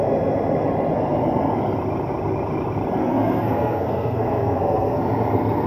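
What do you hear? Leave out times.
HG-P408 RC Humvee running as it pushes snow with its front plow: a steady vehicle noise that swells and eases a little as it drives.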